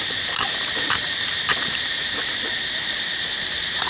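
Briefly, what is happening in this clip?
Cleaver chopping a large fish's head on a wooden stump block: about six short, sharp knocks.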